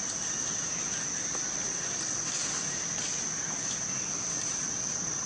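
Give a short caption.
Insects in the forest droning steadily in one unbroken high-pitched tone.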